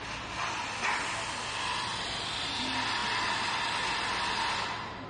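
Loud, steady rushing machine noise from the street, building over a few seconds and dying away near the end.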